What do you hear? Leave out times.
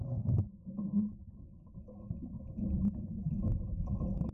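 Underwater sound through a camera's housing: muffled rumbling and sloshing of moving water with a steady low hum, broken by occasional short knocks.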